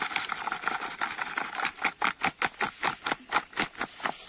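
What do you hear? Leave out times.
Plastic bag crinkling as cassava flour is poured out, and fish pieces being tossed in flour in an aluminium bowl.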